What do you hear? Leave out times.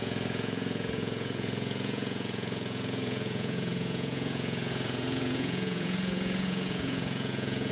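1960s Goodall push mower's 3-horsepower four-stroke Briggs & Stratton engine running steadily as the mower is pushed back and forth cutting grass.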